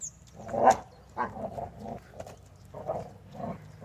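Rottweiler puppy making a string of short vocal sounds, the loudest about a second in, with quieter ones following.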